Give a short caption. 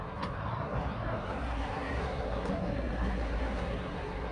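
A car driving past.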